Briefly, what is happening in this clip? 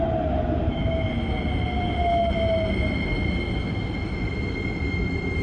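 Keikyū 2100-series electric train approaching and running into the station: a steady rumble of wheels on rail.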